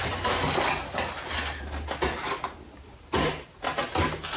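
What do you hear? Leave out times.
Scattered light clicks and taps of hands pressing on and flexing the steel sheet metal and brace of a VW Beetle decklid.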